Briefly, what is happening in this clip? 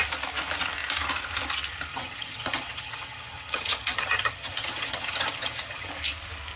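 Oil sizzling in a hot pan of onions as horn snails (bagongon) are dropped in by hand.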